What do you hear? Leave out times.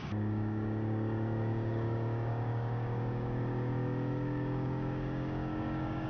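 Ferrari Dino 246's V6 engine under way on a circuit. First comes a brief pass-by with the pitch rising.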